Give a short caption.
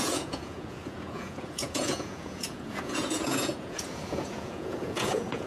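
Metal hand tools clinking and clattering in a steel tool chest as it is rummaged through, in scattered sharp clinks with a few louder clanks.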